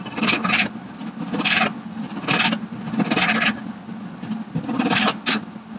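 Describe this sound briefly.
Kitchen knife slicing raw meat on a cutting board.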